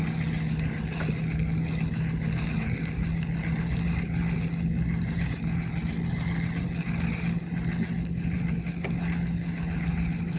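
A boat's motor running steadily, giving a constant low hum.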